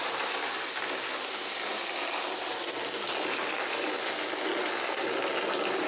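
Oxygen bleach granules fizzing and hissing steadily as hot water from a kettle pours onto them in a plastic basin, with the trickle of the pour under the fizz.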